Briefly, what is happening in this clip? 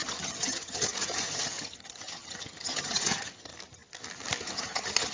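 Clear plastic packaging bags rustling and crinkling as hands open one and pull out a stethoscope.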